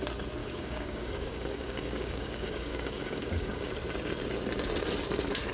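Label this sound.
sizzling food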